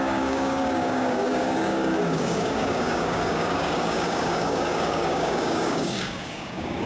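Drag car engine held at high revs through a burnout, rear tyres spinning in smoke. A steady engine note breaks up about two seconds in into a rougher, noisier running sound, which dips briefly near the end.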